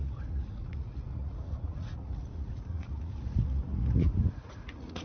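Footsteps on the yard pavement with low rumble and clicks from a handheld phone being carried, and a louder low swell about four seconds in.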